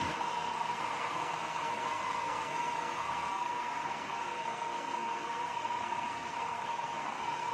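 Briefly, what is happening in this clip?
An old centre lathe running steadily while its tool takes a light turning cut along a metal bar, with a constant high whine from the spindle drive.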